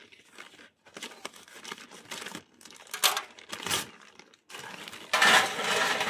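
Brown paper charcoal bag crinkling and tearing as it is opened by hand, then charcoal pieces pouring out of it into a small metal barbecue grill, a dense loud rush of noise in the last second or so.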